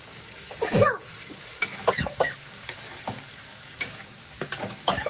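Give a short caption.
A spatula stirring and scraping Malabar spinach seeds and potatoes in a metal pot over a gas flame, with a steady sizzle of frying: the dry-frying stage before any water is added. A few sharp scrapes stand out.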